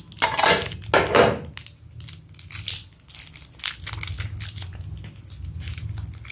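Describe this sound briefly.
Hands handling plastic slime containers and packaging: scattered sharp clicks and taps, with crinkling and tearing of plastic, over a faint steady low hum.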